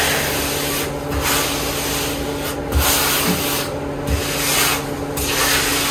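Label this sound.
grout float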